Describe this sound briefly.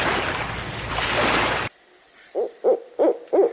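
A series of about eight short, low hoots, evenly spaced and growing louder and slightly quicker, in the last part.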